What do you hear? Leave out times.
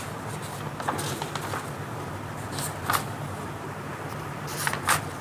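Pages of a thick printed book turned and brushed by hand.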